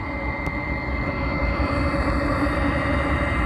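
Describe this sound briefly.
Webasto ThermoTop C water heater running on a bench test.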